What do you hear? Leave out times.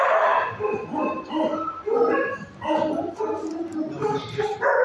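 Several dogs barking over and over in a shelter kennel, a near-continuous run of short barks with only brief pauses.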